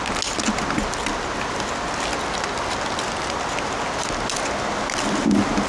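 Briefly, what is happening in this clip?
Steel bonsai scissors snipping small Lebanon cedar twigs.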